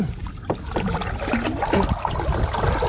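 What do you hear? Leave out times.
River water splashing and sloshing in irregular strokes as a person swims and wades through it.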